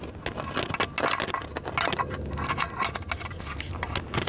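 Irregular plastic clicks and small knocks as a trailer brake controller's wiring connector is handled and plugged into the controller.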